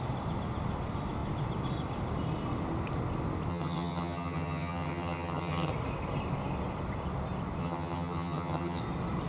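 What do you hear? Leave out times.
Steady low rumble of distant airliner jet engines at low power.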